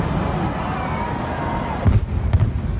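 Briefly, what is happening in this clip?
Fireworks display.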